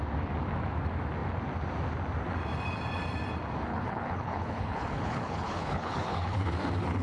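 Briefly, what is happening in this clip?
Steady street noise with a tram approaching on the street track.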